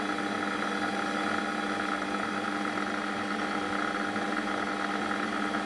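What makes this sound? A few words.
lathe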